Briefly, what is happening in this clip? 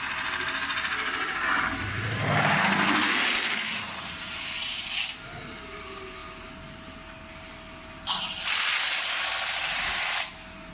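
Single-roller CNC metal spinning machine working a 1.2 mm aluminium disc into a pan.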